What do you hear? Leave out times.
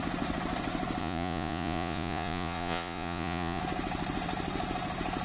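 Engine-driven homemade circular sawmill running steadily, its large blade ripping through teak logs with a constant engine drone and blade whine.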